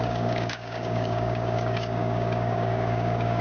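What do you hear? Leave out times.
Excavator drum mulcher spinning and chewing through brush and small trees, its steady high hum over the running diesel engine of the mini excavator. The hum is broken by repeated clattering hits and short dips in pitch as the hammers bite into wood.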